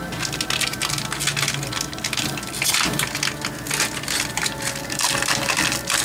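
Foil trading-card pack being torn open, its wrapper crinkling in faint, short crackling bursts, loudest about two and a half seconds in and again twice near the end.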